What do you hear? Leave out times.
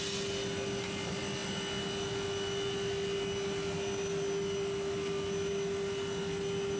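Running PVC marble-sheet extrusion line: a steady machinery hum with one constant mid-pitched tone over a lower drone.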